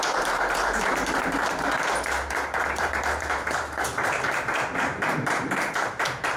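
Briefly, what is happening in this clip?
A small group applauding.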